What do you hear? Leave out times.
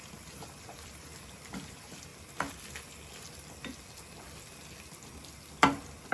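Wooden spatula stirring a thick minced-meat and vegetable tomato sauce in a frying pan, with soft scrapes and small clicks over a faint sizzle.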